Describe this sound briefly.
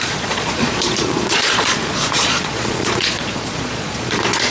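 Crinkling and rustling of plastic and foil sweet wrappers as they are handled, in irregular bursts of sharp crackles.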